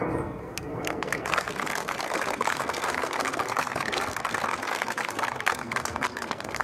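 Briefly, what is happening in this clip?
Audience applauding.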